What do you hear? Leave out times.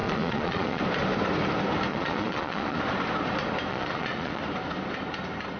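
A train running on rails, wheels clicking over the rail joints in a dense, steady rattle.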